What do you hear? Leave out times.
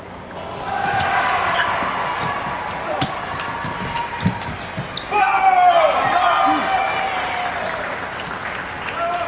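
Table tennis ball clicking off bats and the table in short doubles rallies, with voices shouting and cheering between points.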